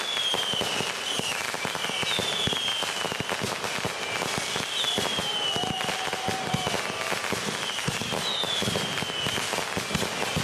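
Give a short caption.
Finale of consumer fireworks, with missile bases and cakes firing: a dense, continuous crackling and popping.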